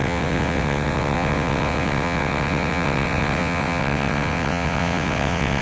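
Vehicle engine running steadily, a continuous drone with a low rumble and no change in speed.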